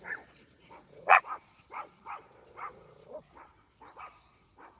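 A dog barking: one loud bark about a second in, then a run of shorter, softer barks and yips.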